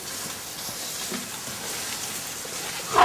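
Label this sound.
elephant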